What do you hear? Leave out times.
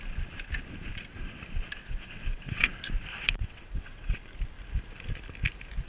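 Mountain bike riding over rough grass and a dirt track, picked up by an action camera on the rider. Irregular low knocks and rattles come from the bumps, over a steady hiss of wind and tyres.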